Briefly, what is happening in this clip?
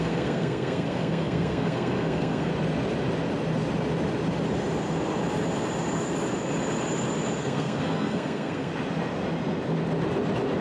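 Freight cars (boxcars, tank cars, covered hoppers and flatcars) rolling past steadily, their wheels clattering on the rails.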